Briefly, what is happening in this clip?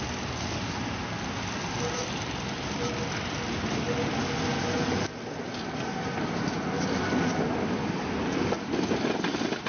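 Electric street trams, Tatra T3s among them, running along street track: a steady rolling rumble with a low hum, over city traffic.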